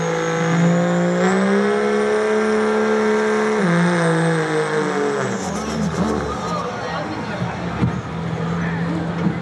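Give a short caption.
Diesel Ram pickup at full throttle pulling a weight-transfer sled.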